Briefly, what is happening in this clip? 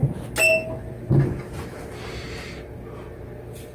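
MPress 15x15 clamshell heat press being opened: a sharp metallic clack with a brief ring as the handle releases.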